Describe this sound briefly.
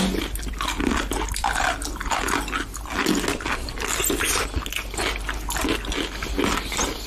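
Two people biting into and chewing whole pickles close to the microphone.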